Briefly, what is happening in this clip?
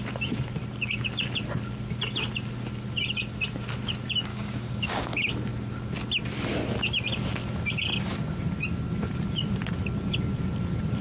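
Two- to three-week-old chicks peeping in many short, high cheeps, with a low steady hum underneath.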